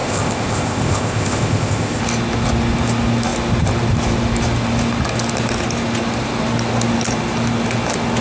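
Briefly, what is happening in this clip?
Small, irregular clicks and ticks of a screwdriver driving the remaining cover-plate screws into a ZF 5HP19 transmission valve body, some in quick runs of several clicks. A steady low hum runs underneath.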